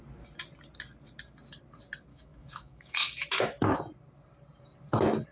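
Screwdriver turning a self-tapping screw in a hole of an aluminium heatsink: faint scratchy clicks, then a louder crunching scrape about two and a half seconds in and another short sharp one near the end. The screw is cutting the threads free in the hole so the LA4440 IC can later be screwed on without cracking.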